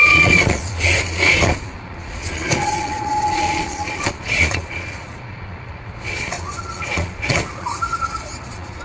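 Small electric motor of a radio-controlled robot chassis whining as it drives off, rising in pitch at the start and then holding steady for about a second. A second, lower steady whine comes in the middle, with short rising whines and clicks and knocks throughout.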